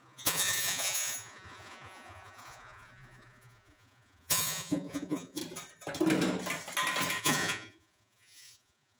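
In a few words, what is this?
dishes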